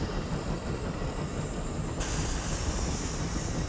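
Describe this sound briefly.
The 150 Case steam traction engine working under load on the plow.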